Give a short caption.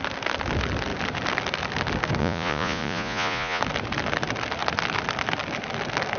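Steady rain pattering on a station platform.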